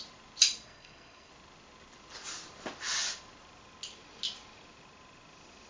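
A few sharp clicks and short scraping rustles from handling a Umarex Walther PPQ M2 pistol and its magazine while reloading it, separated by quiet gaps.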